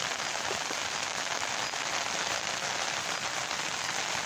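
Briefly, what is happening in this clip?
Steady rain falling: an even hiss of drops that holds at one level.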